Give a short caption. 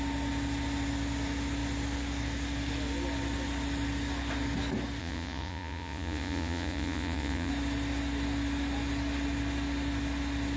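Heavy engine of track-work equipment running steadily with a constant humming tone.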